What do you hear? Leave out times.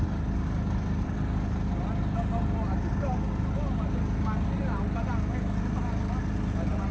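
A small engine running steadily with a low hum, with faint indistinct voices behind it.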